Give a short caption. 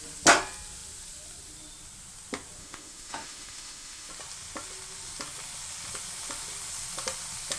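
Chopped onions sizzling steadily in hot oil in a frying pan, stirred with a spatula that knocks and scrapes against the pan.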